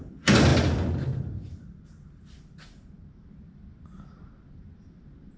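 Steel door of a Model A Ford coupe being shut: a light knock, then a loud slam about half a second in that rings out briefly, followed by a few faint clicks.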